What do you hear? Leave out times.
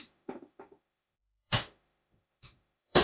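Casino chips clicking as they are picked up, stacked and set down on a craps table.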